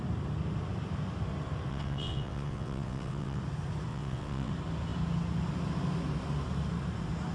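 Steady low hum and rumble, with a brief high-pitched beep about two seconds in.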